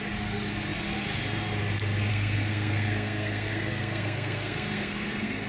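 A steady low engine hum that swells slightly a couple of seconds in, with a single sharp click about two seconds in.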